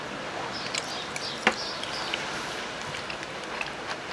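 Eating sounds: small clicks and scrapes of a metal fork in a foam takeout container, with chewing, over a steady background hiss. The sharpest click comes about one and a half seconds in.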